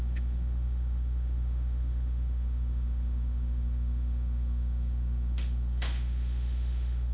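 Steady low hum with a thin, steady high-pitched whine over it, and a few faint clicks around five and a half seconds in.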